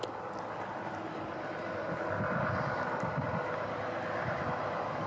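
A steady mechanical hum with faint held tones, growing a little louder from about two seconds in, with two sharp clicks right at the start.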